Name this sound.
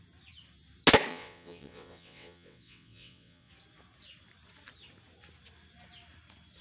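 spear gun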